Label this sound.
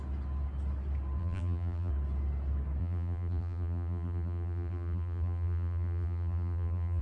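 rumble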